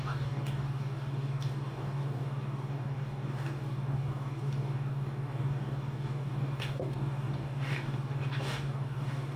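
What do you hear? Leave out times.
Eating at a table: scattered light clicks of chopsticks and a spoon against a plastic food container.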